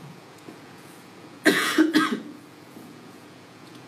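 A woman coughing: one short fit of two or three coughs about one and a half seconds in.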